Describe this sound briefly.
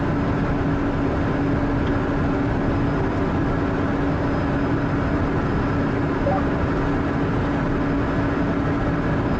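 Cessna Citation M2's twin Williams FJ44 turbofans at takeoff power, heard inside the cockpit.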